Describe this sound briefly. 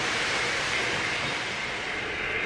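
Three-rail O-scale model trains running past on the layout track, a steady rolling rumble of wheels on metal rail.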